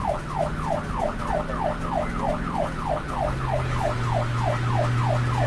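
Ambulance siren in its fast yelp mode, a rapid rising-and-falling wail repeating about four times a second, over a low vehicle hum that drops in pitch about halfway through. It cuts off suddenly near the end.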